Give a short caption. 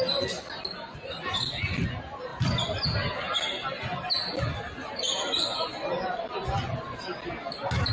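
Several basketballs bouncing on a hardwood gym floor during warm-up layups and dribbling: a steady run of irregular, overlapping thuds, echoing in a large gym.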